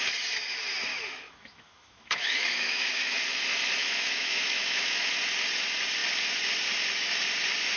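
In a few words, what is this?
power tool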